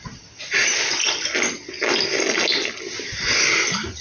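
Water swirling in a glass bottle and being slurped from its mouth in uneven spurts, starting about a second in, as a vortex drink is tried and fails.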